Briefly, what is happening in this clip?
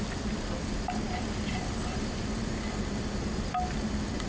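A utensil clinking and scraping against a frying pan while scrambled eggs are served: four sharp metallic clinks, each ringing briefly, over a low steady hum.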